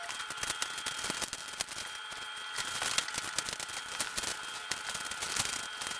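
Hands working at a cardboard product box: a dense run of small, irregular clicks and crackles as the box is picked at and handled.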